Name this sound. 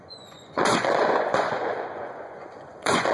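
shotgun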